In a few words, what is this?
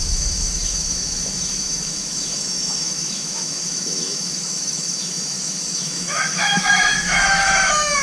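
rooster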